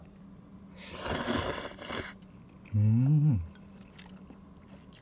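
Flat glass noodles slurped in one long wet pull, followed by a short hum rising in pitch with a full mouth.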